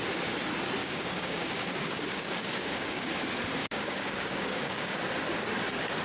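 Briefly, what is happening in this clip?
Steady rain on a tarp shelter and the leaves around it: a constant hiss with many small ticks of single drops.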